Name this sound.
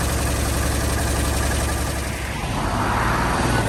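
truck engine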